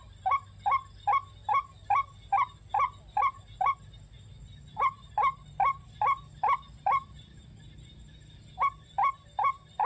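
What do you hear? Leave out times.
White-breasted waterhen calling.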